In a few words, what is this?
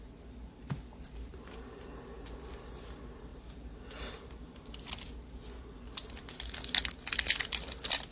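card pack wrapper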